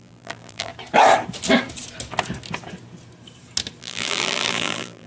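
A dog giving a couple of short barks about a second in, with scattered clicks around them, then a breathy hiss lasting about a second near the end.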